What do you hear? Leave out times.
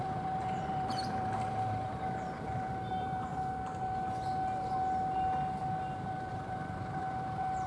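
Railway level-crossing warning alarm sounding one steady, unbroken high tone over the rumble of a passing train.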